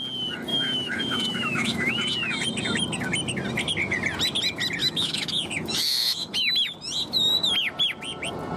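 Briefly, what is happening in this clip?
Chinese hwamei singing a long, unbroken run of loud whistled phrases that glide up and down in pitch.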